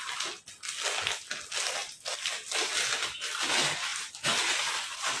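Plastic packaging crinkling and rustling in irregular crackles as slippers are handled and unwrapped from it.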